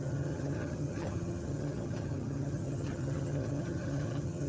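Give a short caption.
An engine running steadily, its pitch drifting a little, with a few sharp clicks and knocks over it.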